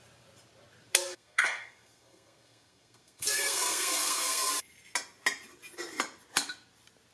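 Stainless-steel stovetop kettle lifted with two sharp metal clanks, then tap water running into it from the kitchen faucet for about a second and a half. This is followed by a quick series of metal clicks and clinks as the kettle's lid is pressed shut.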